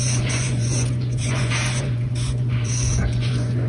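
Pencil writing on paper: a run of short, faint scratching strokes, over a steady low hum.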